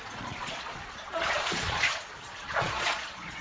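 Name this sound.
wading footsteps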